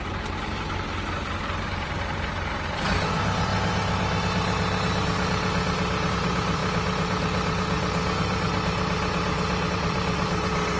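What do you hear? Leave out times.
The diesel engine of a 2003 New Holland TS100 tractor runs steadily at idle.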